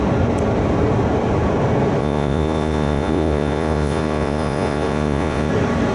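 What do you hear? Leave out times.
A train approaching along the line in the distance: a steady running rumble on the rails.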